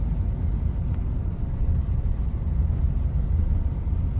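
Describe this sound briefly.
Car engine and tyre rumble heard from inside the cabin while driving slowly on a ploughed road.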